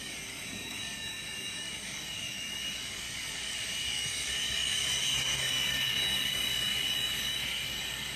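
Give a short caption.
Auldey SkyRover Navigator toy RC helicopter in flight.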